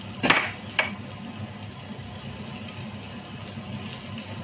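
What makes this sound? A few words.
spatula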